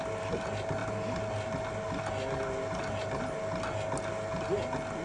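Motor of a mechanical shooting-stage horse running with a steady, even whine.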